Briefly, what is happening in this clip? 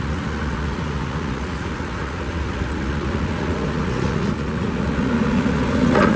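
LPG engine of a Cat GP35N forklift running.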